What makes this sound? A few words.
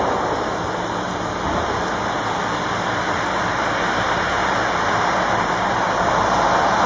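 pounding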